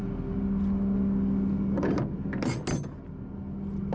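Flatbed tow truck's engine running steadily. The engine tone drops away about two seconds in, and a few sharp metallic clanks follow as the winch hook and chain on the bed are handled.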